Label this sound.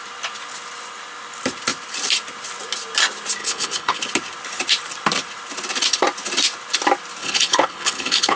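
knife cutting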